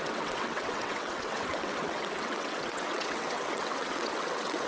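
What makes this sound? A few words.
stream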